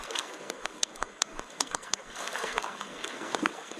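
Small waves washing and trickling against shoreline rocks, swelling a little about halfway through. Over it, a quick run of small sharp clicks in the first two seconds as fishing tackle is handled.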